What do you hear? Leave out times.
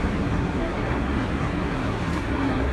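Steady background noise of a station concourse open to a busy street: low traffic rumble with faint voices.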